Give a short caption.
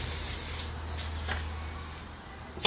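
Handling knocks from a Mercedes W212's bonnet being lifted open.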